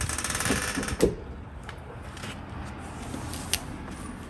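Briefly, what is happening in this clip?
Front door hardware being worked: a sharp latch click, a few knocks.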